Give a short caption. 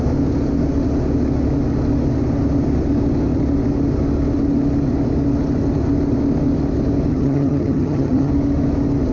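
PZL M-18B Dromader's nine-cylinder radial engine and propeller running steadily in flight, heard from inside the cockpit as a loud, even drone.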